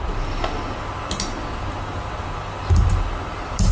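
Computer mouse clicks: a faint click about one and a half seconds in and a sharper, louder click just before the end, with a soft low thump shortly before it, over faint room tone.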